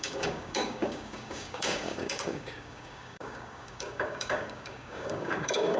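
Scattered metal clinks and clacks of hand tools on a steering rack clamped in a vise: a socket being lifted off and a ratchet wrench fitted onto the rack housing's nut.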